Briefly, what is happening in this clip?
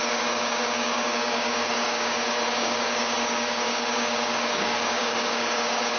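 Steady whirring hum of a homemade induction heater and its cooling fan running under load while heating an iron billet to a bright orange glow. Several steady tones sit within the whir, which stays even throughout.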